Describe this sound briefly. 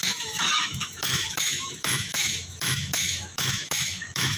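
Hand hammer striking red-hot steel on an iron anvil while forging a garden trowel blade.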